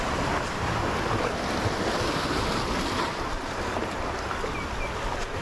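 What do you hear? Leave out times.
Sea waves washing against a rocky shore, with wind buffeting the microphone in a steady rush of noise.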